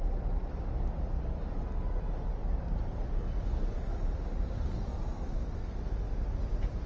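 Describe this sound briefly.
Steady outdoor city background noise: a constant low rumble with no distinct events standing out.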